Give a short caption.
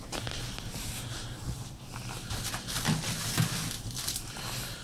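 Scattered rustles and small clicks over a steady low hum.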